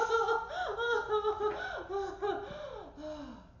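Two people laughing, in breathy, gasping bursts that gradually die down.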